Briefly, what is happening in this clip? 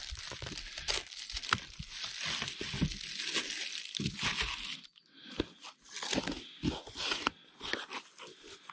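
Taped cardboard packaging and plastic wrap being torn and pulled apart by hand.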